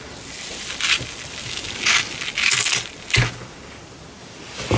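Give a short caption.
Hands pressing and squishing slime, giving a quick run of sharp pops and clicks as trapped air bursts.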